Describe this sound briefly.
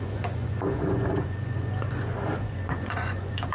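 Multimeter test probes tapping and clicking against metal socket pins and the amplifier chassis.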